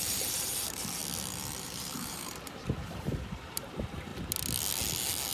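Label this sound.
fishing reel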